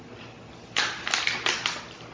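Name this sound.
plastic bag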